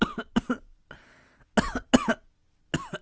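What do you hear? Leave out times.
A person coughing in three quick fits of four or five short coughs each, with a breath drawn in between the first two fits.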